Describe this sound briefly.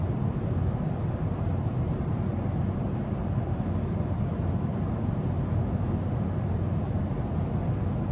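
Steady low roar of a Boeing 777-200's cabin at cruise altitude: engine and airflow noise.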